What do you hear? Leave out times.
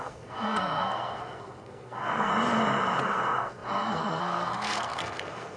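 A person breathing heavily.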